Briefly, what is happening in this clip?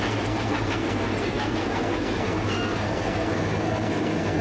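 Railway carriage wheels clicking rapidly over the rail joints as the train passes close by.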